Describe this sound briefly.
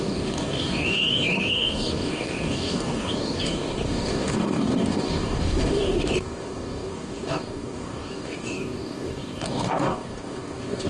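Outdoor ambience: an insect, likely a cricket, chirping in a steady, even rhythm.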